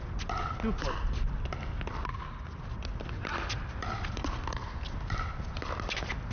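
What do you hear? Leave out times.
Pickleball rally: sharp pops of paddles striking a plastic pickleball, at irregular intervals throughout.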